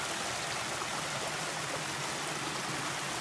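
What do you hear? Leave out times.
Shallow rocky creek running and babbling over stones.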